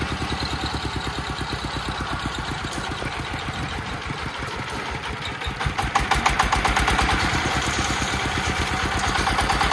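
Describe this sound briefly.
Công nông tipper truck's single-cylinder diesel engine chugging with an even beat while the dump bed is raised to tip its load of soil.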